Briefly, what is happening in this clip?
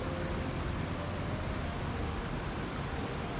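Waterfall rushing: a loud, steady roar of falling water with no breaks.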